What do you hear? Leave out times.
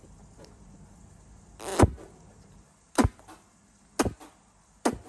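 Puffed-out cheeks being punched with the fists, each blow forcing air out through pursed lips in a short, sharp pop.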